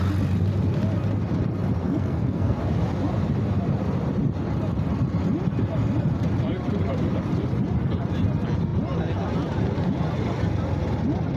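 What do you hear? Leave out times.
Steady engine and road noise of a moving motor vehicle, with indistinct voices mixed in.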